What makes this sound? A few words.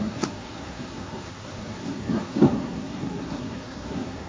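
pushcart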